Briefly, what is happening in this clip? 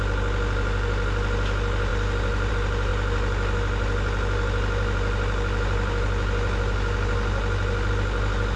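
An engine running steadily at an unchanging speed.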